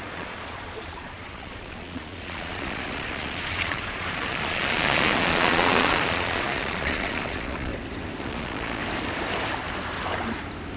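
Sea surf: the wash of a wave that swells to a peak about halfway through and then slowly recedes.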